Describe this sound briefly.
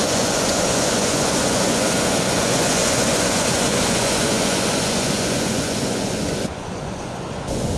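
Steady roar of ocean surf breaking on a sandy beach, mixed with wind on the microphone.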